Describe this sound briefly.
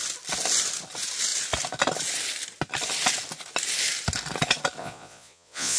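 Irregular crackling and crunching from hands-on work.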